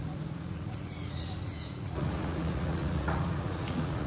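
Insects, crickets by the sound of it, trilling steadily at a high pitch, with a low steady hum underneath.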